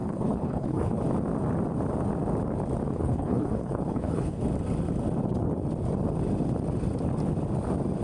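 Motorcycle riding along a dirt track: a steady low rumble and wind buffeting on the microphone, with no change in pace.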